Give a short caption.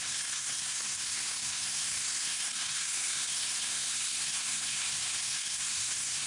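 Raw chicken pieces frying in hot oil in a nonstick wok.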